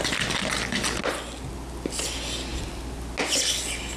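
Cake batter being stirred in a mixing bowl: quick clicks and taps of the utensil against the bowl for about the first second, then quieter scraping, with a single sharp knock a little past three seconds in.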